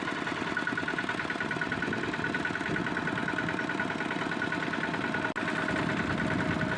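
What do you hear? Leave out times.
Single-cylinder diesel engines of Kubota walking tractors running steadily while hauling loaded rice trailers through mud.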